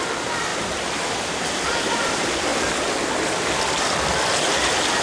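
Swimmers splashing through a race while spectators cheer and shout, a steady wash of water and crowd noise echoing in an indoor pool hall.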